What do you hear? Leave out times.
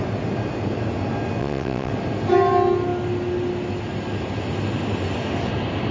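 E5 series Shinkansen running past: a steady rushing noise of wheels and air that grows slowly louder.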